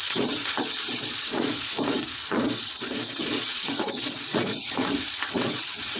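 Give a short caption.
Onions, ginger-garlic paste and curry leaves sizzling in hot oil in a kadai, with a metal spoon stirring and scraping against the pan in many quick strokes.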